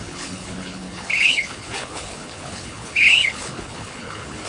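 Two short, high-pitched animal calls, about two seconds apart, each falling at the end, over faint bush background.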